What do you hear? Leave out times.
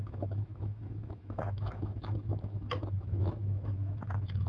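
Close-miked eating sounds from a bowl of chicken soto with glass noodles.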